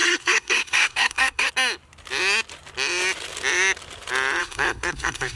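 Duck call blown in a fast run of quacks, about five a second, then, after a short break, a second, looser series of quacks.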